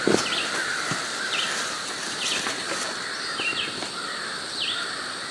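Birds chirping in short, quick notes about once a second, over a steady high insect hum. A single soft thump comes just after the start.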